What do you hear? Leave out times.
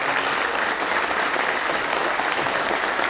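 Sustained applause from a chamber full of parliamentarians, many hands clapping at an even level without a break.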